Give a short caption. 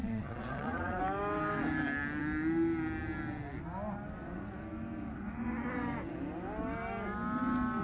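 Several cattle mooing, their long calls overlapping one another almost without a break.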